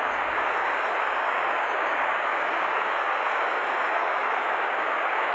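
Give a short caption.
Steady rush of flowing river water: an even, unbroken hiss of a current running over a riffle.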